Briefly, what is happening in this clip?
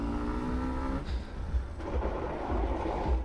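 Motorcycle engine revving under acceleration, its pitch rising, dropping back and climbing again.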